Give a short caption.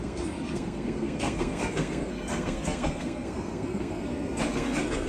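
Passenger coaches of an express train running past on metre-gauge track: a steady rumble with the wheels repeatedly clicking over rail joints.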